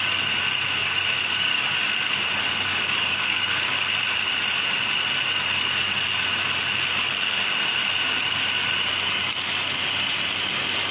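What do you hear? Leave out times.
Steady hum of running paper straw machinery with a constant high-pitched whine.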